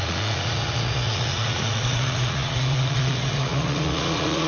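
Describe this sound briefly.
Turbocharged diesel engine in a Mustang running hard, its note climbing slowly and steadily, with a high whine rising above it from the turbocharger.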